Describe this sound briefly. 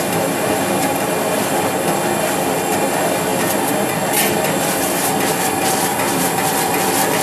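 Steady roar of a wok burner under a steel wok, with the horseshoe crab shell scraping and knocking against the metal as noodles are stir-fried.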